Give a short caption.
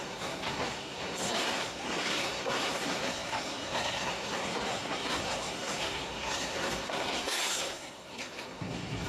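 Pakistan Railways passenger train running through station trackwork, its steel wheels clattering over rail joints and points, heard from an open coach door, with occasional high wheel squeal.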